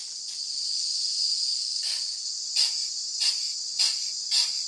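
A DCC sound decoder in a Minitrain Decauville H0e model steam locomotive plays steam-engine sound through its tiny speaker: a continuous high steam hiss. The chuffs pause briefly, then resume about two seconds in at a little under two a second.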